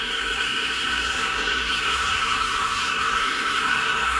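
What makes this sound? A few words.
hair clipper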